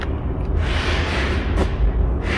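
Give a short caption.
Semi truck driving: a steady low engine and road rumble.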